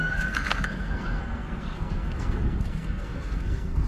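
Distant siren, a single slowly rising wail that fades out about a second in, over a steady low outdoor rumble with a few faint clicks.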